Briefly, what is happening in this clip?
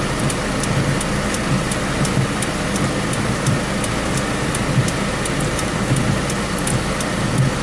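Car cabin noise while driving on a wet road in rain.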